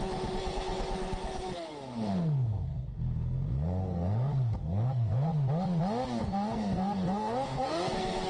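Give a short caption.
Yamaha XJ6's 600 cc inline-four revving on the stand through an IXIL SX1 stainless underbody exhaust with the dB killer removed. It climbs to a held high rev, gives a run of quick throttle blips, climbs to a high hold again.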